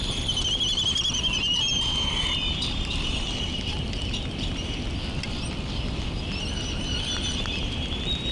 United States Minor Outlying Islands - Midway Atoll soundscape ...
Midway Atoll soundscape ... Sand Island ... birds calls from laysan albatross ... bonin petrel ... white tern ... distant black-footed albatross ... and cricket ... open lavalier mics on mini tripod ... background noise and some wind blast ... petrels calling so still not yet light ...
15 March 2012